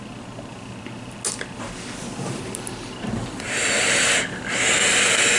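A sharp click, then air hissing as a person draws on an e-cigarette mod in two pulls: a short one about three and a half seconds in and a longer one from about five seconds in.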